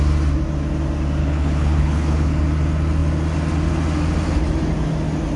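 Steady engine hum and road noise heard from inside a vehicle's cab while driving along at speed.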